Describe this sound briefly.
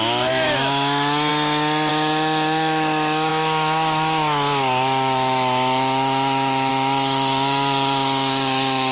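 Two-stroke chainsaw, running on straight gasoline with no oil in the mix and no air filter, catching after being pulled and running steadily at a fast idle.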